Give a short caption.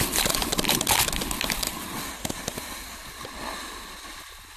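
Skis scraping over packed snow during a fast downhill run.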